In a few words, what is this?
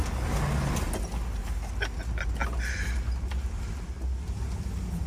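car engine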